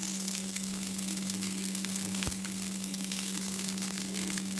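Cooked rice and fried vegetables sizzling in hot oil in a kadai, a steady hiss, over a steady low hum; a single sharp knock about halfway through.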